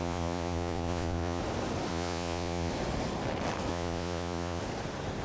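Sea swell surging and breaking against rocks in a narrow cove, a steady wash of surf with stronger surges about a second in and again near four seconds.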